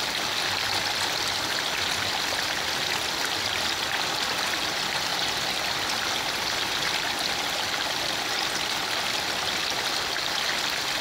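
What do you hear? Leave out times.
Heavy rain falling steadily on broad leaves.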